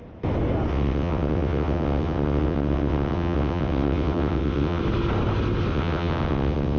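TVS Apache RTR 160's single-cylinder four-stroke engine running hard as the motorcycle accelerates to about 80 km/h, with heavy wind rush on the microphone. The sound comes in abruptly about half a second in.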